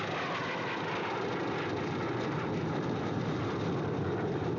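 Engines of a formation of propeller-driven warplanes flying over, a loud, steady, dense noise.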